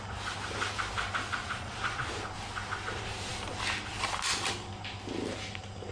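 A grooming brush stroking through a cat's fur in short, repeated scratchy strokes, about two or three a second, with a louder stroke about four seconds in, over a steady low hum.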